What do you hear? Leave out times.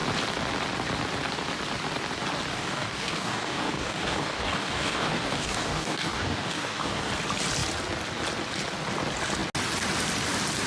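Heavy rain falling on paved paths, grass and trees as a steady hiss.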